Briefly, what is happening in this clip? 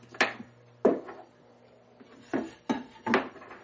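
Wooden boards knocking against a workbench as they are handled: about six sharp knocks in two groups.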